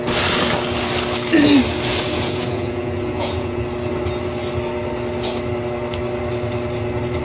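Plastic bag rustling and crinkling for about two seconds near the start, with one brief louder sound partway through, over a steady low hum. After that come only faint handling clicks as malunggay (moringa) leaves are stripped from their stems into a bowl.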